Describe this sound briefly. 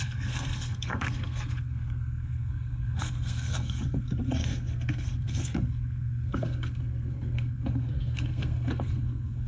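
Scattered rustling, scraping and clicking of toys and packaging being shuffled about in plastic storage bins, over a steady low hum.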